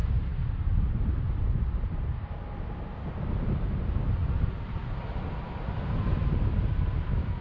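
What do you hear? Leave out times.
Wind buffeting the action camera's microphone in flight on a tandem paraglider.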